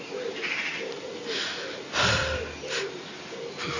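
A quiet pause in which a person gives one short breathy exhale, like a sigh, about two seconds in, over faint low warbling sounds in the background.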